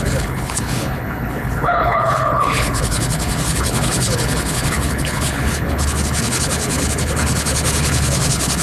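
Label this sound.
colored pencil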